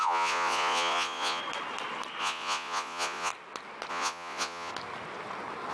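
A short whistle blast at the start, followed by sharp clicks repeating evenly about four times a second for about four and a half seconds.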